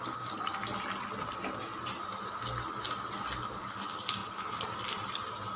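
Paneer cutlets deep-frying in hot oil: a steady sizzle with scattered small crackles as the oil bubbles around them. A light knock about three and a half seconds in.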